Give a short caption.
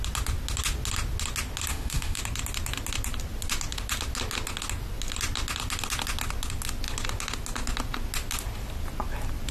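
Long fake acrylic nails tapping rapidly on the pink plastic cap of a heat protector bottle: a fast, steady patter of small clicks with a few brief pauses.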